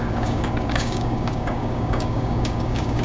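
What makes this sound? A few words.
backing paper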